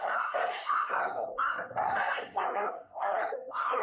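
A crowd of dogs barking together, one bark overlapping the next in a continuous loud chorus.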